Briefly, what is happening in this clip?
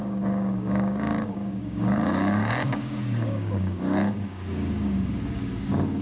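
Roush F-150's V8 idling through its Roush cat-back stainless-steel exhaust with dual tips.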